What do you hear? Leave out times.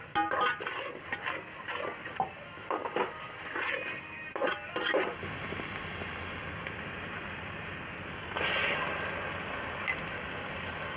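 A steel ladle stirs and scrapes a spiced masala paste around an aluminium pot.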